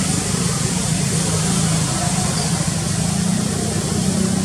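A steady low engine rumble, unchanging in level.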